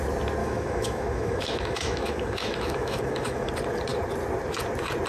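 Scattered small clicks and taps as a Sony ZV-1 compact camera is handled and fitted onto a Sony GP-VPT2BT plastic shooting grip, over a steady low background hum. The sharpest click comes about two seconds in, with a few more near the end.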